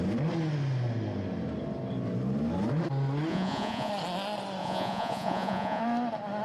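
Rally car engines at full effort on loose gravel: one car's engine note drops as it lifts off, then about three seconds in another car accelerates hard, its revs climbing and then rising and falling through the gears, with its wheels spinning and throwing gravel.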